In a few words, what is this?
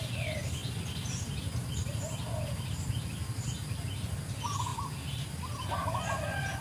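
animal calls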